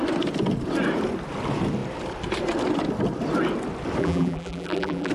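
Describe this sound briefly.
Rowing eight under way at racing pressure: oar blades catching and driving through the water and water rushing past the hull, the sound swelling and easing with each stroke. Sharp clunks from the oars in their gates recur with the stroke.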